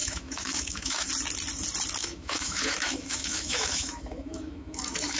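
Plastic courier mailer being torn open and crinkled by hand: irregular ripping and rustling of plastic, easing into a short lull about four seconds in before the rustling picks up again.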